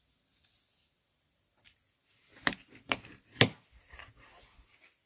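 Three sharp knocks about half a second apart, then lighter clicks and taps.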